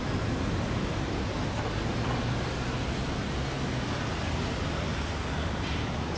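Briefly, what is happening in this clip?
Steady city traffic noise, with a low engine hum underneath that rises and falls a little.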